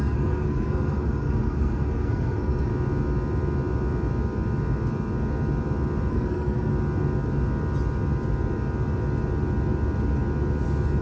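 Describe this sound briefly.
Airbus A320-200 cabin noise in flight, heard from a window seat by the wing: the jet engines and airflow make a steady low roar with a few steady higher tones over it.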